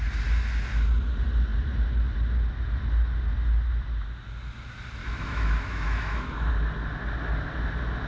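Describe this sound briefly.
D&S IQ soft-touch in-bay car wash running over the car: water spray rushing over the hood and a heavy steady rumble from the wash machinery.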